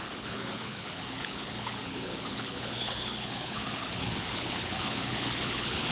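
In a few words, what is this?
rain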